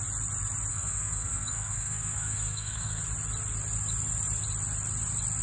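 Insect chorus: a steady high-pitched trill, with a second, higher buzz that pulses on and off every second or so, over a steady low hum.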